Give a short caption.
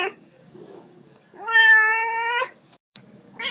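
A domestic cat meowing over and over.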